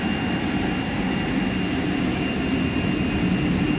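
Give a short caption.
Large HDPE pipe extrusion line running.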